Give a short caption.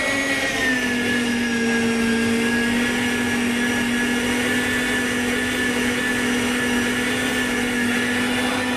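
Electric meat grinder running steadily with a motor whine as it minces soaked chickpeas and beans into falafel paste.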